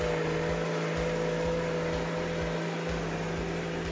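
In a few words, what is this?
car engine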